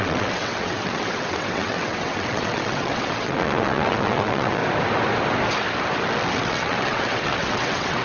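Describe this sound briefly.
Motorcycle cruising at highway speed: a steady rush of wind over the microphone with the engine's hum beneath it, holding an even level throughout.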